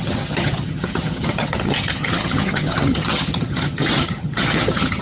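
Crinkly snack bag being picked up and handled, a steady run of irregular crackles.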